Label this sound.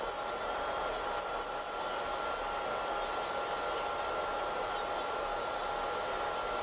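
nail dust collector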